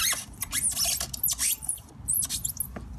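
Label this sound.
blade on tyre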